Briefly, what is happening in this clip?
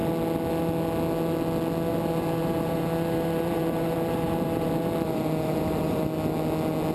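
FPV flying wing's motor and propeller running steadily in flight, heard from a camera on the airframe over a haze of wind noise.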